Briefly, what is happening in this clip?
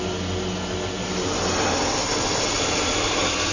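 Homemade 2x48 belt grinder, driven by a bench-grinder motor, grinding the bevel of a high-speed-steel knife blade held in a jig: a steady hiss of steel on the running belt over the motor hum.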